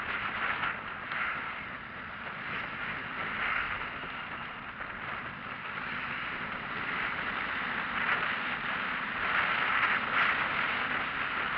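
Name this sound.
vehicle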